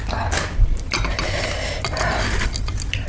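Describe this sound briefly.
A hand mixing mashed potato filling with crunchy bhujia in a stainless steel bowl: soft squishing and rustling, with a few sharp clinks against the bowl.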